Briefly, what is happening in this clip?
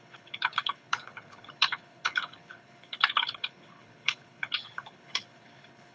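Typing on a computer keyboard.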